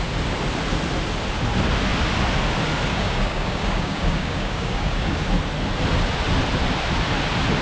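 Seljalandsfoss waterfall, a 60-metre drop, pouring into its plunge pool. The falling water makes a steady, dense rush with no break.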